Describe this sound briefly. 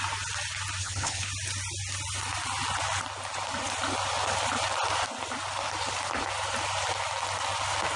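Soaked chana dal (split chickpeas) deep-frying in hot oil inside a mesh frying strainer: a steady, dense sizzle full of fine crackles, with the dal stirred in the strainer by a spoon.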